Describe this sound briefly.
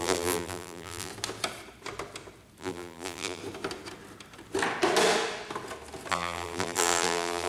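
Plastic housing of an inkjet printer's scanner unit being handled and lifted apart: irregular clicks, knocks and scraping of plastic parts, with short pauses.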